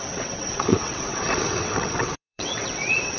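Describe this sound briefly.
Steady high-pitched insect drone.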